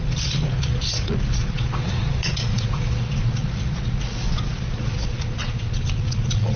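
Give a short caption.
Scattered clinks, taps and scrapes of plates, bowls and glasses as a meal is eaten by hand, with a few brief low voices.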